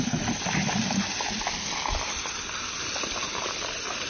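Water spraying from a garden hose and spattering onto soil and plants, a steady hiss with a few heavier low splashes in the first second or so.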